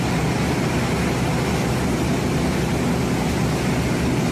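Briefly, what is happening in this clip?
Corn cob meal processing machinery running: a steady, loud mechanical drone with a constant low hum.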